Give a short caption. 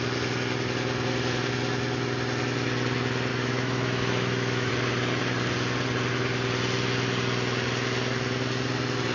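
Diesel engine of a 6x6 off-road trial truck running at steady revs as it crawls over rocks.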